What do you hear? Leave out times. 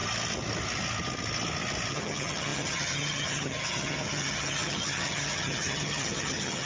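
Mahindra Arjun 555 tractor's diesel engine running steadily under heavy load as it hauls a fully loaded trolley, hard enough that the front wheels lift.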